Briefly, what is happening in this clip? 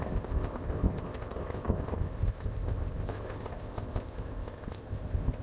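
Mountain bike riding fast down a dirt forest trail: wind buffeting the microphone over a steady rumble of tyres on the ground, with the bike rattling and clicking over bumps.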